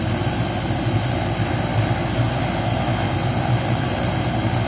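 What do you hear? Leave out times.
MD 500E helicopter's Allison 250 turboshaft engine running on the ground, its main rotor turning slowly, with a steady high turbine whine over the engine noise. It grows gradually louder.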